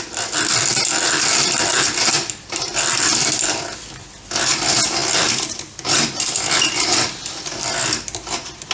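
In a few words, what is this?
hand drill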